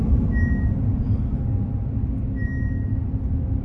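Combine harvester's engine running steadily, heard from inside the cab as a low drone. A short high beep sounds twice, two seconds apart.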